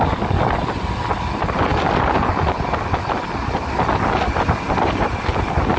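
Wind buffeting the microphone in uneven gusts, over the rush of sea water breaking along the hull of a tanker under way.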